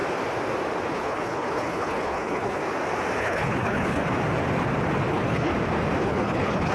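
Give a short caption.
Sea surf washing steadily onto a sandy beach, with wind on the microphone. The sound grows louder.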